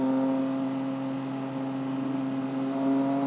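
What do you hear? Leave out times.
Triumph Trident 660's three-cylinder engine pulling under hard acceleration, its pitch rising.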